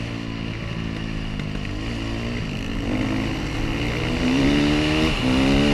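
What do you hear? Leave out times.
Enduro motorcycle engine heard from the rider's helmet, running at steady low revs for most of the time.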